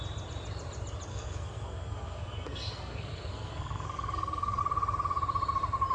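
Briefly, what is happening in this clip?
Birds calling in trees.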